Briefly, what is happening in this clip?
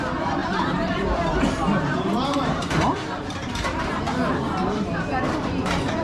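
Many voices talking over one another in a busy, crowded restaurant dining room.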